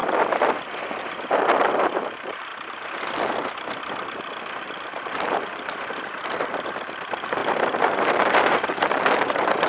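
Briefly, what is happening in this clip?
Grey Ferguson tractor engine running steadily while pulling a plough through the soil.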